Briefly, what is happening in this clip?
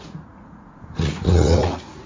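Saint Bernard making excited vocal noises in bouts, with many sharp clicks and knocks as it scrambles about on a tiled floor.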